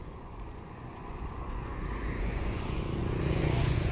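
A motor vehicle on the road approaching and passing close by, its engine hum and tyre noise swelling steadily and loudest just before the end.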